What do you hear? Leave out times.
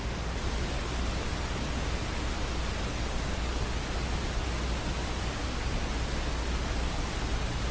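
Steady hiss with a low hum underneath, unchanging throughout: the background noise of a desk microphone and computer while nothing else happens.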